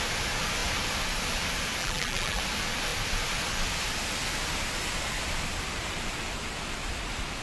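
Water jetting at full force from an open dam sluice valve releasing floodwater and crashing into the river below: a steady, unbroken rushing.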